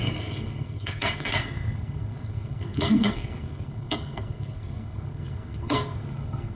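Scattered faint clicks and taps from a small plastic squeeze bottle being dabbed onto a paper card, a few in quick succession about a second in, more around two and a half seconds in, and one near the end, over a low steady hum.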